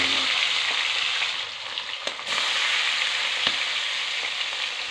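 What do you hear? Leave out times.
Fish dropped into hot oil in a black iron wok, sizzling and spitting as it fries.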